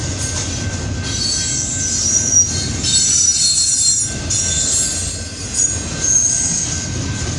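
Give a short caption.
Double-stack intermodal freight train rolling past on steel wheels: a steady low rumble with high-pitched wheel squeals coming and going throughout.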